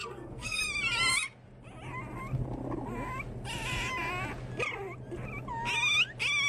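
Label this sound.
puppy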